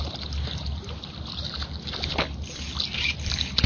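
Wind rumbling on the microphone, with scattered clicks and knocks from handling a spinning rod and reel, and one sharp knock near the end.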